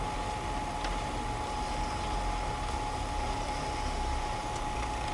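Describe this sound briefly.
Off-road vehicle's engine running at low speed, heard from the cab as it crawls over a rough snowy forest track, its rumble rising and easing in places. A steady thin whine runs underneath, with a few sharp knocks.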